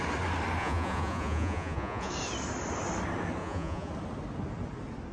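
City street traffic noise: a car drives past, growing louder for about two seconds and then slowly fading.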